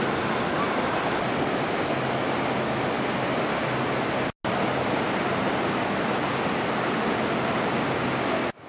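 Steady rushing of running water, the artificial stream cascading over rocks in an indoor tropical garden. The sound breaks off for a split second about halfway through and drops away sharply near the end.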